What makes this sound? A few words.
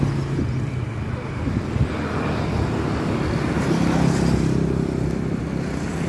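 road traffic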